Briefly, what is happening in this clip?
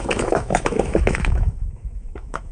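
A car tire rolling over a bundle of dry spaghetti and long twisting balloons.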